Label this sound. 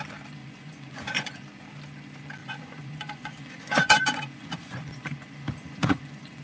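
knife on plate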